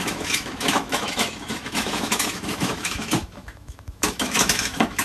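Hands rummaging through a cardboard box of small metal odds and ends, a dense rattle of clicks and clinks, with a short lull about three and a half seconds in before the rummaging starts again.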